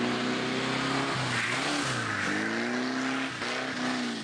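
Classic Volkswagen Beetle's air-cooled flat-four engine revving hard through a roundabout, its pitch climbing, dropping sharply and climbing again about three times as the throttle is lifted and reapplied. A brief tyre squeal rises about two seconds in.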